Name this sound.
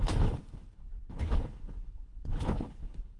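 thud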